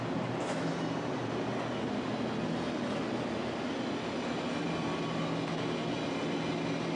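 Mazak VCU 500A five-axis CNC vertical machining center running through a machining cycle: steady machine noise with a faint low hum, and a short hiss just under half a second in.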